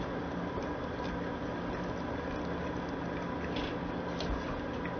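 Silicone spatula stirring a thick fudge mixture in a saucepan: quiet, soft squishing and scraping against the pan, with a few faint scrapes.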